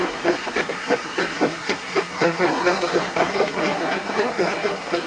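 Small Quarry Hunslet 0-4-0 saddle-tank steam locomotive puffing as it pulls away slowly, its exhaust beats coming at about three a second with steam hiss.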